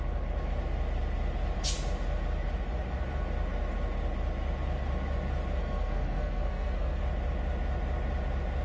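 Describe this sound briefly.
EMD G12 diesel locomotives idling with a steady low rumble.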